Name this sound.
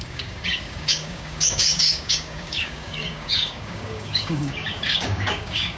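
parrot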